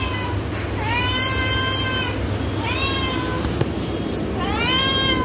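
Domestic cat meowing four times, each meow drawn out for about a second, rising in pitch and then levelling off.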